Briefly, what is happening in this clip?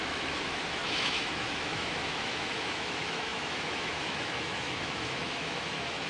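GMC truck engine running steadily: a deep, even rumble under a loud, steady noise.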